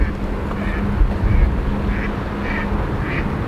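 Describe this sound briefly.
Bread being set onto the metal plate of a hot sandwich maker.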